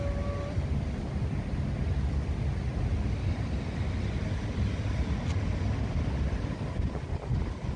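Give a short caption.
Wind buffeting the camera microphone outdoors on a breezy beach, a continuous low rumbling noise that swells and eases.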